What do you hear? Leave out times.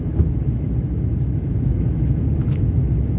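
Steady low rumble of cabin noise inside a Fokker 100 jet airliner in flight.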